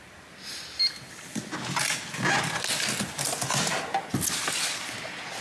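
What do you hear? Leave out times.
Workbench handling noises: scattered knocks, taps and clatter as laptop display parts are moved and the work table is turned.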